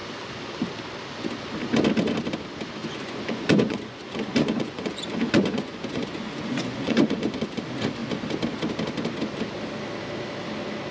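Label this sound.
boat gear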